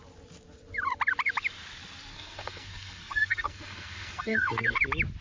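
Turkey tom gobbling three times: a short rapid warbling call about half a second in, a brief one midway, and the longest and loudest near the end.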